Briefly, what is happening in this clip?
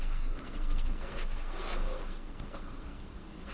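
Round watercolour brush dabbing and scrubbing wet paint into a patch on cold-pressed cotton watercolour paper.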